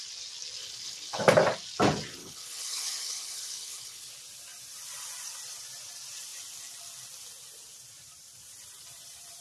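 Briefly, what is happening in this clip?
Butter melting and sizzling softly in a nonstick frying pan over a gas burner, a faint steady hiss.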